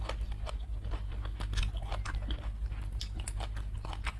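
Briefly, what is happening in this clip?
Close-miked chewing and crunching of food, a dense run of irregular crisp crunches and wet mouth clicks. It starts with bites into a raw green bean and goes on with chicken wing and rice eaten by hand. A steady low hum sits underneath.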